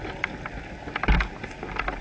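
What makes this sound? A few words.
camera housing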